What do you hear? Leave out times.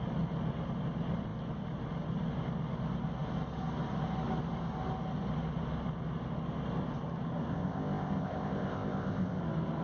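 Scania CN270UB OmniCity city bus heard from inside the passenger cabin while under way: its five-cylinder diesel engine runs steadily over road and cabin rumble.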